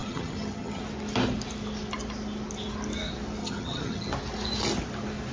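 Soup spoon and chopsticks clicking against a ceramic ramen bowl: a sharp click about one and a half seconds in and a few more near the end, over a steady low hum.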